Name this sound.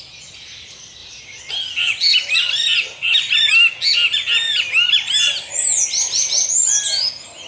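songbird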